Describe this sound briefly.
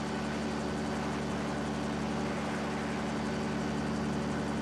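Rotax 532 two-stroke twin engine and propeller of an AC-4 gyrocopter running steadily in flight, a constant drone under a steady rush of air noise.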